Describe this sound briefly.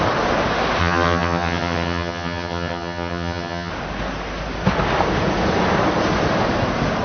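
Small sea waves washing onto a sandy beach.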